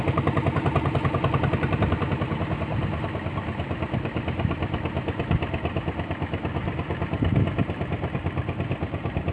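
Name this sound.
boat engine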